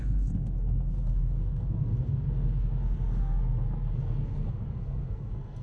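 Cabin drone of a VW Golf GTI Performance's 2.0-litre turbocharged four-cylinder engine with tyre and road rumble, heard from inside the moving car: a steady low sound that eases slightly in the second half.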